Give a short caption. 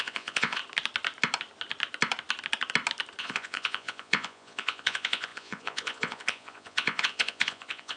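Typing on a Think6.5 V2 mechanical keyboard with lubed NovelKeys x Kailh Cream linear switches, an FR4 plate and ePBT keycaps: rapid runs of key clacks.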